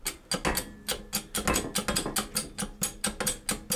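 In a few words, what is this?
hydraulic press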